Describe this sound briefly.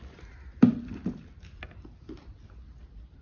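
A domestic cat meowing.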